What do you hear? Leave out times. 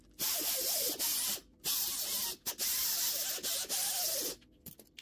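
Air-powered die grinder with a small abrasive disc grinding a MIG weld on thin-wall steel square tubing, cleaning up the joint. Its whine rises and falls in pitch as it is pressed into the metal and eased off.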